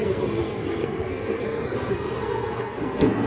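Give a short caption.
A motor engine running steadily.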